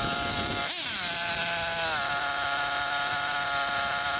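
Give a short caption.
Modified JL21 big-block nitro engine of an OFNA Hyper 10SC RC short-course truck running at high revs, with a high, buzzing pitch.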